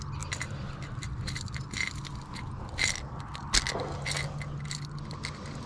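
The treble hooks of a hard topwater lure clicking and rattling in quick, irregular taps as hands try to work them out of a striped bass's mouth, with one sharper clack about three and a half seconds in. The hooks are set deep enough that the lure won't come free by hand.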